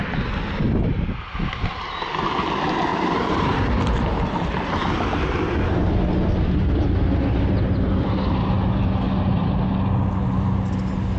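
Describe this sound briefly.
Steady rush of road traffic passing beside the bridge, mixed with wind on the microphone.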